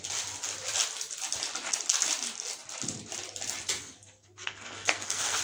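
Plastic biscuit wrappers crinkling and tearing as they are opened by hand: a dense, irregular crackle with a brief lull about four and a half seconds in.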